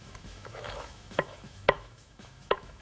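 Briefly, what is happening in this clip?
A spatula knocking and scraping against a glass mixing bowl as thick sponge-cake batter is poured out onto a parchment-lined baking tray: about six sharp taps at irregular intervals.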